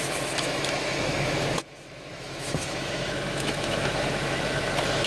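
Steady hum of the car interior, from the running car and its climate fan. About two seconds in comes a sharp plastic click as the sun visor's vanity mirror cover and the visor are handled, with a softer click a second later and a few small clicks near the end.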